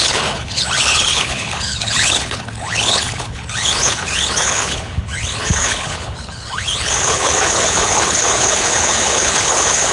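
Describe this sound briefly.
Team Orion dDrive 2700kV brushless motor in an RC truck whining under throttle in several short bursts, with the tyres spinning on loose dirt.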